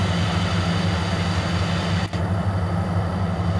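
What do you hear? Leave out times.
Sumo Crown rice combine harvester running steadily under load, its engine hum and threshing machinery constant.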